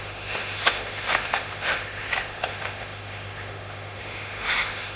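Small cardboard product box being handled: a sharp click at the start, then a few soft clicks and paper rustles, and another rustle near the end.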